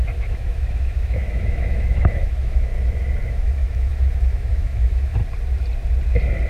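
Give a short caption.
Underwater ambience picked up through a camera housing: a steady low rumble.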